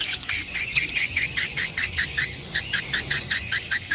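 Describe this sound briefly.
Swiftlets calling: a dense, unbroken twittering of rapid chirps with a high thin trill above it. These are the mixed calls of adult birds and chicks.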